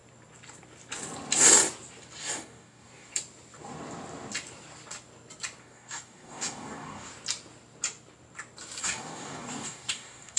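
A person eating cold bibim noodles: a loud slurp of noodles just under one and a half seconds in, then chewing and small clicks of chopsticks against the bowl. A washing machine runs under it with a steady low hum.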